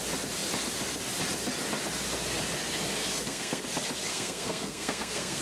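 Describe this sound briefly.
Norfolk and Western 611, a class J 4-8-4 steam locomotive, blows its steam whistle for the crossing.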